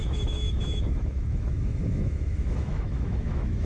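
Motorcycle riding along at speed: engine and road noise with heavy wind rumble on the microphone. A high-pitched beeping tone sounds in short pulses during the first second, then stops.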